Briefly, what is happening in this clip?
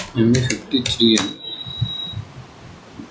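Computer keyboard typing and mouse clicks: a run of short, irregular taps as a transaction code is keyed in and entered.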